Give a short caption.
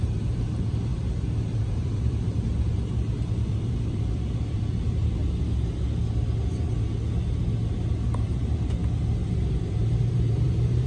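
Engine and airflow noise heard inside the cabin of a Boeing 777-300ER on the ground before takeoff.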